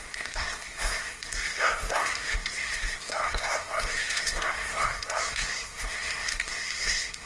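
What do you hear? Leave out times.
Footsteps and rattling gear of a person walking with a helmet camera, with a dog barking in short yelps and a few sharp cracks.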